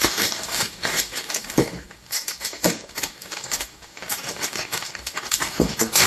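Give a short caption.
Clear plastic packaging bag crinkling and crackling as hands open it and work a part out, in irregular clicks and rustles.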